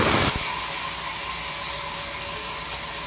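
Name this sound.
band saw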